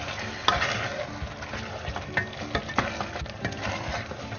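Wooden spatula stirring chicken pieces, onion and spices in a stainless steel pot, knocking irregularly against the pot, the sharpest knock about half a second in, while the mixture sizzles in the oil.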